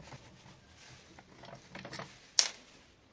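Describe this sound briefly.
Irregular sharp metal clicks and clinks of a screwdriver and a loose metal door pull handle being unscrewed and handled against a wooden door.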